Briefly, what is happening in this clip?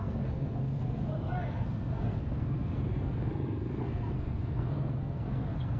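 Busy market street traffic: motorcycle and auto-rickshaw engines running close by with a steady low hum, mixed with crowd chatter.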